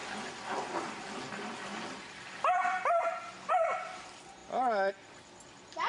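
A large dog barking: three short barks in quick succession about halfway through, then one longer, wavering call near the end.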